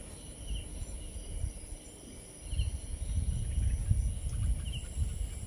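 Insects droning steadily at a high pitch, with a short chirp repeating about every two seconds. A low rumble joins about halfway through.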